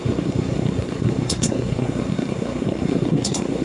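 Two faint computer-mouse double-clicks about two seconds apart, over near silence.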